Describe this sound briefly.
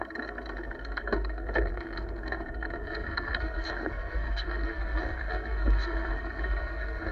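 Bicycle rolling along a trail: steady tyre rumble and wind buffeting the microphone.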